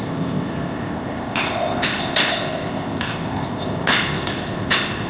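Chalk tapping and scratching on a blackboard as numbers are written, a series of about seven short, sharp taps.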